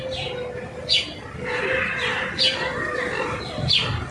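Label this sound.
bird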